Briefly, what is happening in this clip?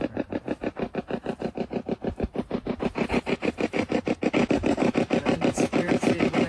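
Spirit box sweeping through radio frequencies.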